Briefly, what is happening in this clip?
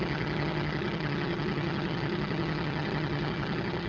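Kubota three-cylinder diesel engine of a tractor idling steadily.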